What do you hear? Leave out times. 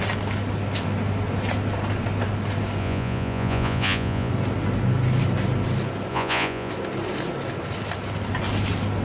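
Crepe paper rustling and crinkling as it is cut with scissors and shaped by hand, with scattered small clicks, over a steady low hum.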